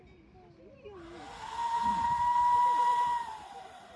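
Small steam tank locomotive's whistle sounding one long blast: a hiss of steam, then a steady high whistle for about two seconds that sags slightly in pitch as it closes off. The departure whistle, given as the green flag is shown.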